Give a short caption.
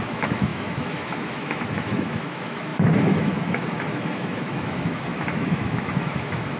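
Fireworks going off in the distance.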